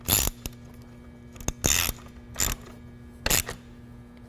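Socket ratchet clicking in several short bursts as a nut is snugged down on the battery's positive terminal.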